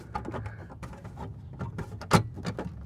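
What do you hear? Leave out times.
Plastic lower dashboard trim panel of a VW Jetta TDI being handled and pressed back onto its spring clips, giving sharp knocks.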